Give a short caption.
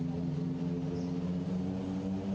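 Motor vehicle engines running, their pitch rising several times as they rev and accelerate.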